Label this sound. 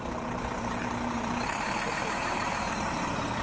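fire truck siren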